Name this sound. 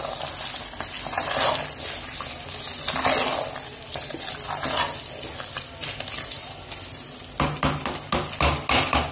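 cooking pot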